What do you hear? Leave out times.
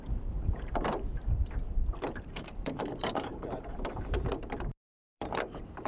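Oars knocking and creaking in their oarlocks as a wooden Dover Dory dinghy is rowed, over strong wind buffeting the microphone.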